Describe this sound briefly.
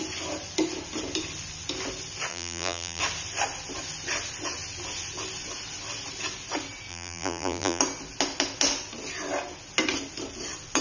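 Thick gravy sizzling in a kadhai while a spoon stirs it and scrapes against the pan.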